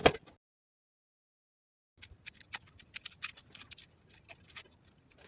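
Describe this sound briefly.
Knife clicking and scraping against a steel plate as a small onion is peeled and cut, in short irregular taps.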